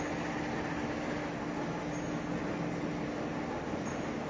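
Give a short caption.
Tyre bead wire separating machine running unloaded: its electric motor and gear reducer turn the rollers with a loud, steady hum.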